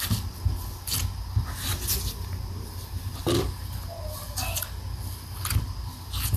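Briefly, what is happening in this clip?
Pink cloud slime being kneaded and squeezed by hand: faint, scattered soft crackles and squishes.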